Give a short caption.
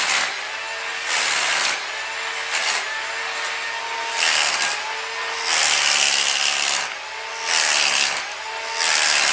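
Electric demolition hammer with a wide floor-scraper chisel chipping up old peel-and-stick floor tile.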